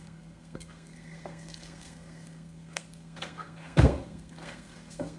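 Handling and peeling an avocado over a wooden chopping board: a few light clicks and knocks, with one duller thump about four seconds in, over a steady low hum.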